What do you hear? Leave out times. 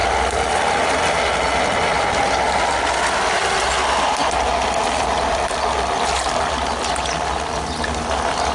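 ZP 1001 RC crawler's electric motor and gears whining as it drives, pulling a loaded trailer through shallow muddy water, with water splashing and churning around the tyres.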